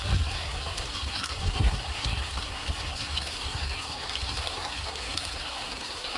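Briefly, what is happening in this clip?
Steady rush of running water.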